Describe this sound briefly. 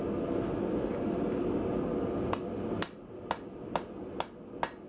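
Hand hammer striking red-hot cable Damascus steel on an anvil, drawing out the blade.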